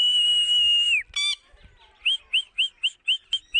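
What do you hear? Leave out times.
Indian ringneck parakeet whistling: a long held whistle.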